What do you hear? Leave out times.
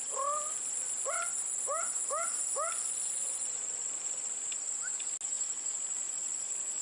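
Insects trilling steadily in a high, even tone.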